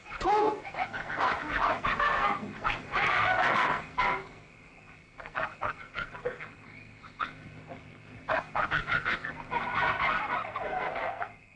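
Loud wordless human vocal cries in two bursts: one lasting about four seconds, then a quieter stretch, then more cries from about eight and a half seconds in.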